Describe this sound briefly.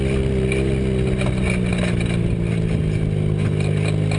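Joyner dune buggy's engine, breathing through a Weber 45 DCOE carburettor and a big-tube header, running steadily while driving across sand.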